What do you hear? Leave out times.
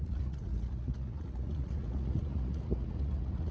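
Steady rumble of a car driving on a dirt track, heard inside the cabin.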